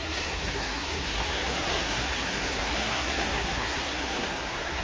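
Steady wash of sea surf with wind buffeting the microphone, a fluctuating low rumble under an even hiss.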